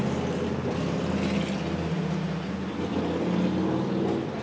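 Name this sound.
rumble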